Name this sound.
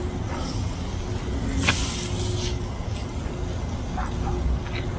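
spray wand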